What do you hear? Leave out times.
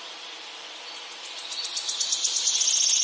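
Outdoor nature ambience.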